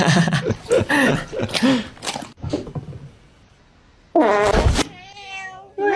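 Domestic cat meowing twice: a short, loud meow about four seconds in, then a longer, steady meow near the end. Before the meows there is a voice.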